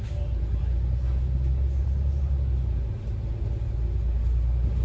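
Bus engine and running gear heard from inside the passenger cabin: a steady, loud, deep rumble.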